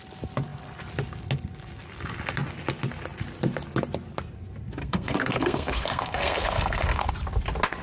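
A car tyre rolling slowly over pomegranates, their skins cracking and splitting in a string of separate sharp cracks and pops. Past the middle comes a denser, louder run of crunching and crackling as the tyre flattens a plastic Pepsi bottle, ending in one sharp crack.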